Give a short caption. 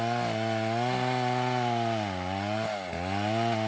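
Large STIHL chainsaw engine revving up and down several times.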